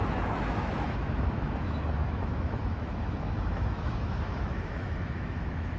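Steady outdoor street noise: a low rumble of wind on the microphone and road traffic, with no single event standing out.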